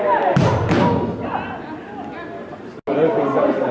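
Voices of players and spectators calling out at a football match, with two hard thuds close together under half a second in, the ball being struck. The sound drops out for an instant near the end, then the voices return.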